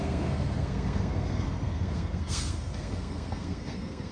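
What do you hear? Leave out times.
GB Railfreight Class 66 diesel locomotive running past.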